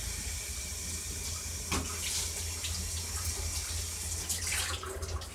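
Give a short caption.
Water running from a tap as a rag is wetted under it.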